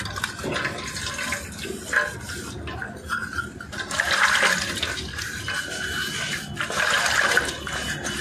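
Liquid sloshing and splashing irregularly as the tractor air cleaner's bowl is washed out by hand, with a quieter spell in the middle.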